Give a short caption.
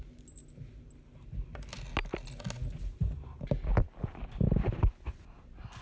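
Handling noise from a phone being moved about: irregular sharp clicks and knocks, with low rubbing thumps against the microphone.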